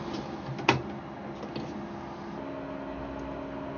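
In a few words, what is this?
handling noise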